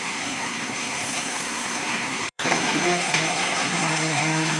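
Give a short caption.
Large vertical band saw running and cutting sonokeling (Indian rosewood) into boards.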